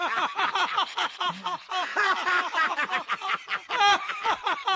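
Two men laughing loudly and hysterically, one laugh after another with the pitch jumping up and down.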